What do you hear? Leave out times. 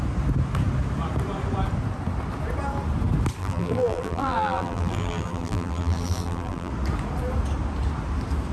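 Outdoor five-a-side football play.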